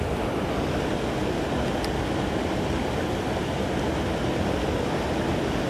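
Steady rush of water pouring over a low spillway weir into the channel below.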